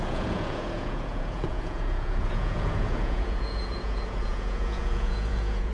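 A car driving, heard from inside the cabin: a steady low engine and road rumble, with a few faint high peeps about three and a half seconds in.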